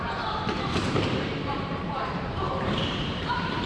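Floorball game in a large sports hall: players' voices calling out over the clatter of sticks, the plastic ball and feet on the court, echoing in the hall.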